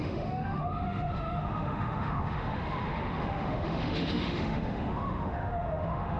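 Mine-train roller coaster rumbling along its track with wind buffeting the ride camera, while riders let out long rising-and-falling whoops and screams.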